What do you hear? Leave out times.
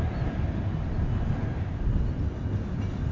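A long freight train of tank cars and covered hoppers rolling past: a steady low rumble of wheels on rail.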